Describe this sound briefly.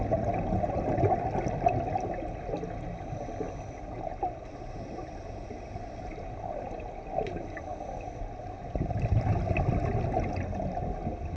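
Scuba diver breathing through a regulator, heard underwater.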